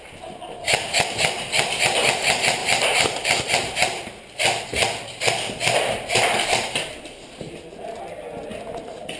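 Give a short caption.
Footsteps on a stone staircase.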